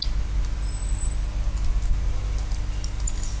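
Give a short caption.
Computer keyboard being typed on in scattered keystrokes.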